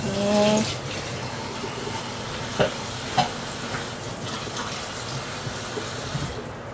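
Kitchen tap running into a sink while dishes are washed, with two sharp clinks of crockery and a brief pitched tone about half a second in. The running water stops near the end.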